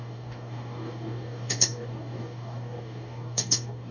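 Computer mouse clicks: two quick double-clicks, one about halfway through and one near the end, over a faint steady low hum.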